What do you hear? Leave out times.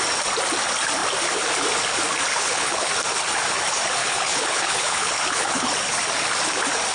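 Shallow forest stream flowing, a steady, even trickle and babble of running water, with a thin, steady high tone faintly above it.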